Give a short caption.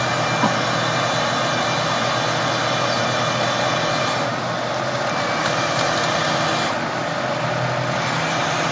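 Boom truck's engine running steadily, driving the crane's hydraulics as a pallet of cedar decking is lowered to the ground.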